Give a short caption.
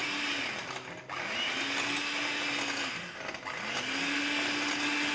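Electric hand mixer (Russell Hobbs) running with its twin beaters in whipping cream, a steady loud motor whine.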